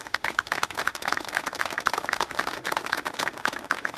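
A small audience applauding, starting suddenly, with individual hand claps loud and close.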